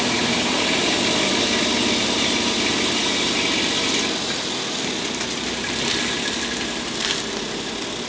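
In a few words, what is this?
vehicle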